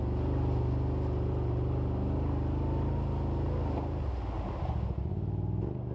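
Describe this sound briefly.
Can-Am Outlander 800 XT ATV's V-twin engine running through an HMF Swamp XL slip-on exhaust while riding.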